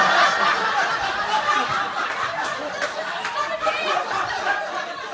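Audience laughing loudly, a burst that breaks out just before and slowly dies down.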